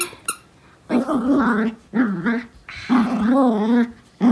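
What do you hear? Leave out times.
Toy poodle growling in play: a run of about six drawn-out growls, each with a wavering pitch.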